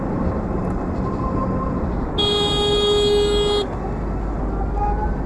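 Horn of a Zero SR electric motorcycle: a single steady blast of about a second and a half, beginning about two seconds in, sounded as a warning to a driver. Wind and road noise from riding runs underneath.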